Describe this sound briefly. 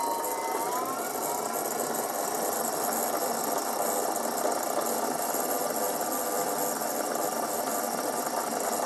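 SK Mixer SK-10 tabletop mixer running with its wire whisk spinning in an empty stainless-steel bowl.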